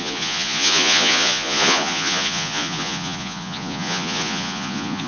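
Stream water running, with a couple of soft sloshes from wading around a second in.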